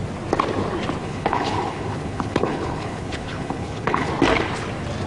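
Tennis rally: a tennis ball struck by rackets and bouncing on the court, sharp pops about a second apart, five in all.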